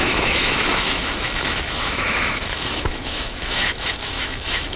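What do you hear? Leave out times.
Spinning reel being cranked to wind in line, its gears whirring and clicking.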